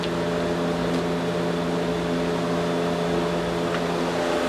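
A steady machine hum holding one even pitch, unchanged throughout.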